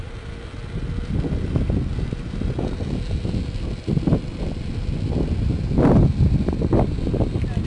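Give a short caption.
Wind buffeting the microphone of a camera on a mountain bike ridden fast, with the tyres and frame rumbling and rattling over the street.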